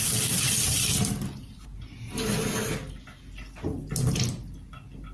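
Kitchen tap running for about a second and a half, then two short rustling handling sounds a second or so apart.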